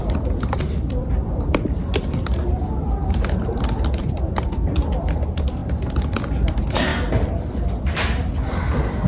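Fingers typing on a laptop keyboard: a run of irregular, quick key clicks over a low steady room hum.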